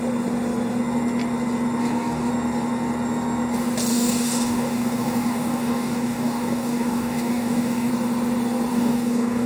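Ankarsrum stand mixer running steadily, its motor turning the bowl as the dough roller kneads bread dough, with a steady hum. A short hiss comes about four seconds in, and the motor stops abruptly with a click near the end.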